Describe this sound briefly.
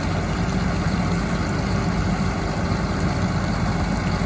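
Self-propelled crop sprayer's diesel engine idling steadily while the boom sections are flushed through with clear water.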